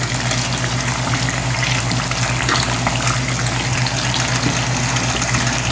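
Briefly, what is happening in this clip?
Sweet potato slices frying in hot oil and brown sugar in a pan: a steady sizzle and bubbling over a low steady hum.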